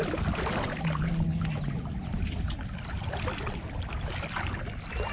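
Shallow water sloshing and trickling around a person wading through it, with small splashes.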